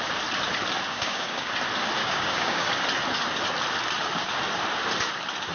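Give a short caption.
Hail and rain falling steadily on the ground, a dense, even hiss with a few sharper clicks of stones striking.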